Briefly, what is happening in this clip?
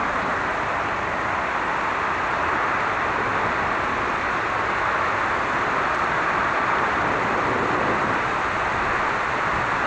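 Emergency-vehicle siren wailing.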